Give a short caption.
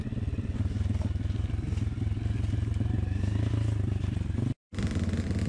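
Dirt bike engine running steadily at a low trail pace, heard from on board the bike.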